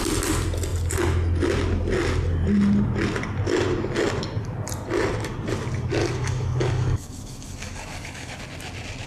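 Crisp blue Takis rolled tortilla chips being chewed close to the microphone, crunching about twice a second for roughly seven seconds. Then quieter scraping as a knife cuts into a mango.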